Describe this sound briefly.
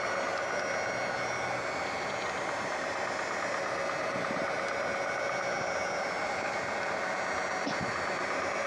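Electric mixer running steadily with spiral dough hooks turning through a thick dough: a continuous motor whine with a few held tones, broken by a couple of brief clicks.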